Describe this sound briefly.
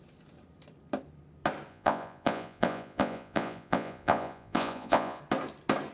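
Hammer blows: a few scattered strikes.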